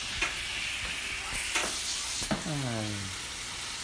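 Food frying in hot oil in a pan: a steady sizzle with small scattered crackles. About two and a half seconds in, a short pitched sound slides down in pitch over it.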